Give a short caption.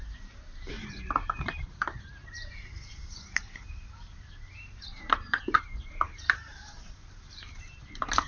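Garden hose spray hitting a pack of border collies as they jump and snap at the water: irregular splashes and clicks.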